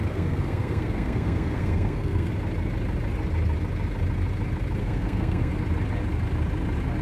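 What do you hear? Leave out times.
Large tour bus's diesel engine idling steadily, a low, even rumble with no change in speed.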